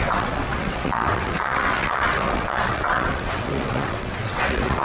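Table tennis ball bouncing with light, sharp clicks about twice a second, as before a serve. A few louder clicks come near the end.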